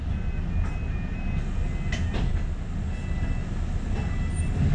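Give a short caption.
Interior of a moving bus.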